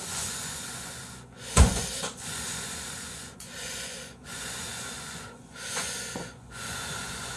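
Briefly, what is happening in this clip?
Instant ramyeon noodles slurped from chopsticks in several long draws with short breaks between them.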